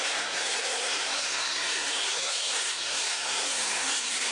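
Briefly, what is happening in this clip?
Several 1/8-scale nitro RC buggies' small two-stroke glow engines running at once, their high-pitched whines overlapping and constantly rising and falling as the drivers work the throttle.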